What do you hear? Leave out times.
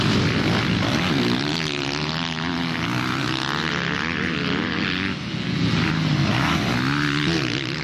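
Several motocross bikes' engines racing, their pitch rising and falling over and over as the riders open and shut the throttle and change gear, many engines overlapping at once.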